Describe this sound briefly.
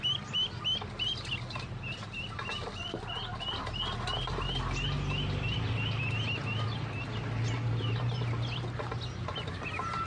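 Several ducklings peeping continuously in quick runs of short, high calls, with light taps and scuffles from their bills and feet in a stainless steel bowl.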